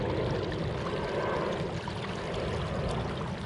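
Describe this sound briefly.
Water rushing and splashing along a kayak's hull as it moves, over a steady low rumble.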